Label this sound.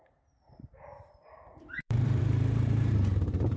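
quad bike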